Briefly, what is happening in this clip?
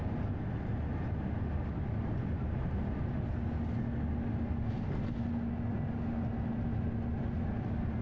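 Scania L94UB bus's diesel engine running at a steady cruise, heard from inside the passenger saloon over a loud rumble of road and wind noise.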